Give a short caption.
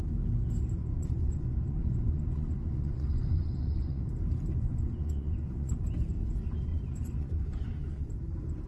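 Cabin sound of a Ram ProMaster City van driving: a steady low rumble of engine and tyres on the road, with a light metallic jingling and small rattles throughout.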